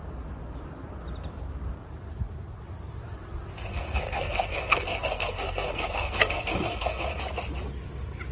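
Insects buzzing in a dense, rapidly pulsing drone that starts abruptly about four seconds in and stops just as suddenly about four seconds later, over faint outdoor ambience with a few soft bird chirps early on.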